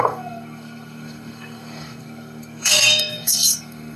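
Kitchen utensils clinking against dishes: a sharp clink right at the start, another ringing clink about three seconds in, then a shorter knock half a second later.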